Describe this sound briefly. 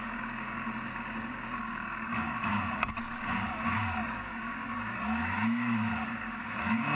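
Suzuki sportbike engine idling at a standstill, with throttle blips whose pitch rises and falls.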